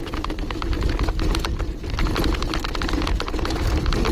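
Mountain bike rattling down a rough dirt trail: a dense, irregular clatter of clicks and knocks as it runs over the bumps, over a steady low rumble.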